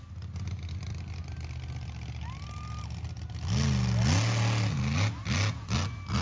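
Monster truck engine idling, then from about three and a half seconds in revved in a string of quick throttle blips, the pitch sweeping up and falling back with each one.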